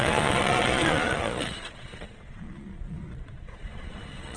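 Electric motor and gears of a radio-controlled scale crawler whining under throttle as it climbs a sandy rut. The pitch rises and then falls over the first second and a half, with a shorter, lower whine about three seconds in.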